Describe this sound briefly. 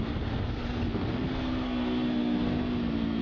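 Honda ATV engine running as the quad is ridden over sand dunes, with heavy wind buffeting the microphone.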